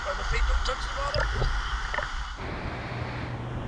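Creek water sloshing and gurgling right against a camera held at the surface of a flowing rock pool. About two and a half seconds in it gives way to a smoother, steady rush of water from a small cascade.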